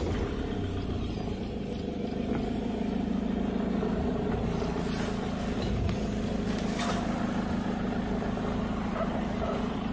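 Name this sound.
vehicle engine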